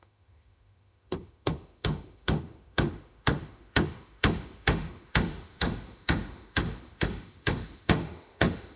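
Hand hammer driving a nail, most likely fastening the corrugated PVC roofing sheet to the coop's wooden frame. There are about seventeen steady blows at roughly two a second, starting about a second in and stopping near the end.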